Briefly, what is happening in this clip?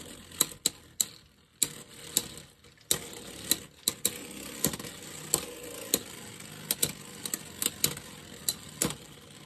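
Two Beyblade X spinning tops whirring in a plastic Beyblade stadium during a stamina battle.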